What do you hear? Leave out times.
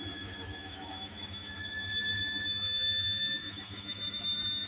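Hoover H-Wash & Dry washer-dryer spinning up.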